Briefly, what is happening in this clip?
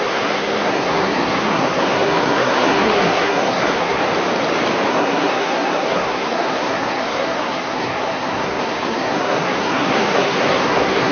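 Ocean surf breaking over and washing across a rocky shore.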